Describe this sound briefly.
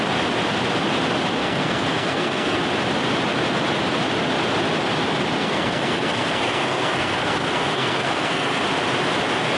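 A steady rushing noise with no rhythm or tone.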